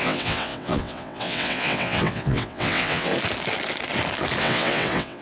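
Hands squishing and stretching white fluffy slime close to the microphone: a dense run of irregular crackles and small pops.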